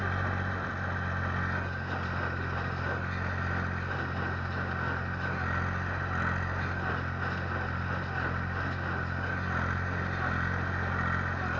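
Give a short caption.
Ursus C-360-3P tractor's four-cylinder diesel engine running steadily under load while pulling a small square baler through a windrow of wheat straw.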